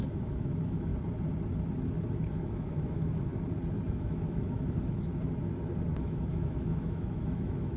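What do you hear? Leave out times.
Steady low rumble and hum of laboratory ventilation.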